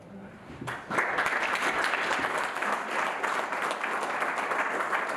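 Audience applause welcoming a speaker to the lectern, breaking out about a second in and holding steady.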